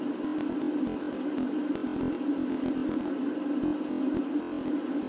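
Fidget spinner spinning freely on a wooden tabletop, its bearing giving a steady low hum.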